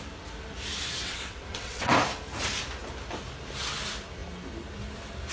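A single sharp knock about one and a half seconds in, amid faint rustling from handling things on a kitchen counter.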